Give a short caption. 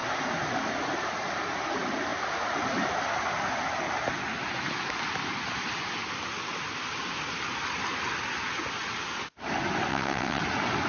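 River rapids rushing over granite boulders.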